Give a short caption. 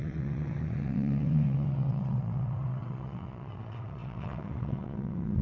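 Pickup trucks and cars driving past on the road, with engine and tyre noise.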